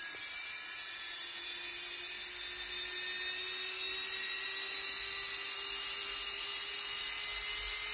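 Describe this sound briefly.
Marathon micromotor handpiece (Korean electric nail/dental drill) spinning free with no load.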